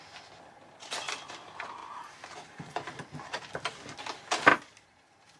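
Packaging being handled: scattered rustling and small clicks as a numbered advent calendar compartment is opened and a small plush toy is taken out. There is one sharper click near the end.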